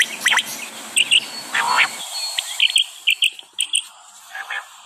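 Birds chirping in quick, short, high calls repeated over and over, over a steady background hiss that cuts off about two seconds in.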